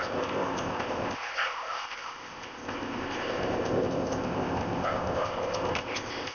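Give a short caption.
A beagle giving short dog vocalizations, with scattered sharp taps and clicks.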